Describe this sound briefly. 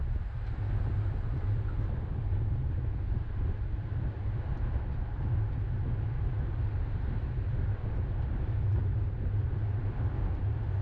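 Heavy wind buffeting on a bicycle-mounted camera's microphone while riding, over a steady rush of tyre and road noise.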